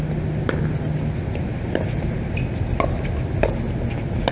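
Pickleball rally: hard paddles striking the plastic ball, five sharp pocks spaced about a second apart.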